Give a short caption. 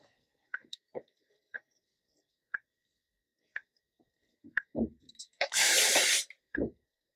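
Aerosol hairspray can sprayed onto hair in four hissing bursts.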